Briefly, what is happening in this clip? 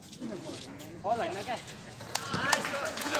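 Spectators' and players' voices talking and calling out throughout, with a few sharp knocks.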